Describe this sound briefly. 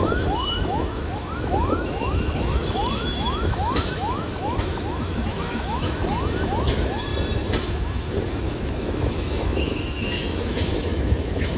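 LHB passenger coaches of an express train rolling slowly past, a low rumble with wheel clicks over the rail joints.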